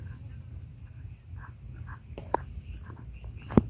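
Steady high-pitched drone of insects, over a low rumble, with a couple of short sharp clicks, the louder one near the end.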